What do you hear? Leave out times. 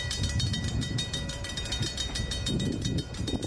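Two RACO mechanical crossing bells ringing steadily with fast, even strokes while the crossing signals are active, over a low rumble that swells and fades as the EMD GP60 diesel locomotive approaches.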